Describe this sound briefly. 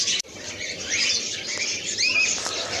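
Small birds chirping on and off in short arched chirps, over a soft sizzle of garlic, ginger and onion frying in oil in a pan.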